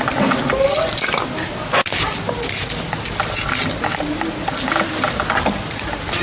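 Shallots being sliced on a boti, a floor-mounted upright blade, giving soft crunches and scattered sharp clicks as the cut pieces are set down on a steel plate.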